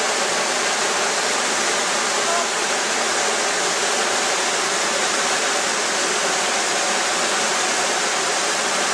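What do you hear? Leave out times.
Steady rush of a stream cascading over rocks.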